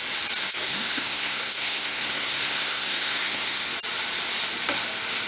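Chopped onion, capsicum and carrot sizzling steadily in hot oil in a frying pan as they are sautéed and stirred with a silicone spatula.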